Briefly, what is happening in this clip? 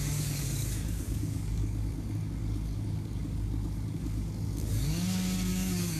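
Chainsaw running while felling a large tree: the engine holds steady.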